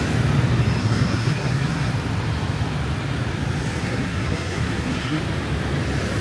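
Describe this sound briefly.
Steady city street traffic noise: a continuous hum of passing vehicle engines and tyres, with no single vehicle standing out.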